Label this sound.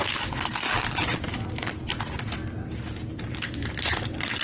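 card pack wrapper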